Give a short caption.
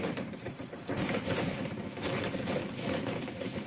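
Strong gusting wind buffeting the camera microphone, a rough, distorted rush that swells and dips with the gusts.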